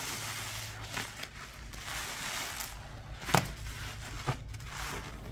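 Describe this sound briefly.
Cleaning paste being worked by hand: repeated swishing, scraping strokes that swell and fade.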